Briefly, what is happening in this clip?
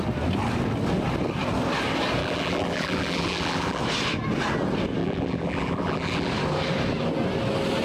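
Off-road 4x4 engines revving and running as the vehicles drive the race course.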